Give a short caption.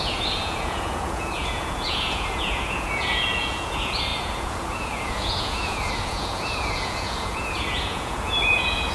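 Woodland birds singing: a busy chorus of short, quick chirps and whistled notes repeating throughout, over a steady background hiss.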